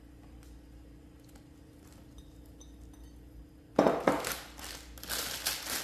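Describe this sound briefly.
Plastic wrapping being handled and crinkling in several separate bursts.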